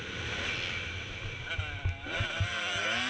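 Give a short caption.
2017 KTM 250 SX two-stroke motocross engine under race riding, revving up and backing off over and over as the throttle is worked through the gears.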